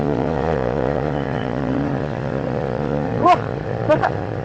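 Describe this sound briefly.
ATV engine running at a steady speed on a trail ride.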